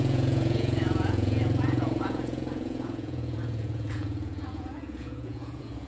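A motorcycle engine idling steadily close by, growing gradually quieter in the second half, with faint voices over it.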